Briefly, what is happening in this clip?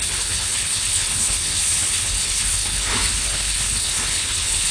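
Standing steam locomotive hissing steadily as steam escapes.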